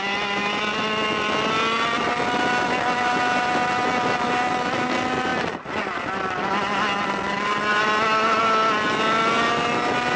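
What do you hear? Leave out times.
Onboard sound of a 100cc two-stroke racing kart engine at full throttle. Its pitch climbs along the straights and falls back as the driver lifts off for corners.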